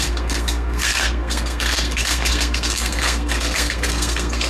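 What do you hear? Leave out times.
Foil wrapper of a trading-card pack crinkling and crackling as hands peel it open.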